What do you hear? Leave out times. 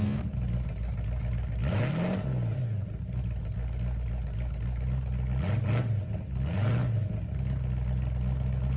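Car engine running with a low, steady rumble and revved several times, the pitch rising and falling with each rev.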